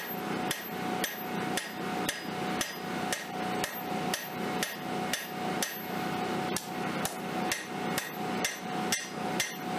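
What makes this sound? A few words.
hammer and anvil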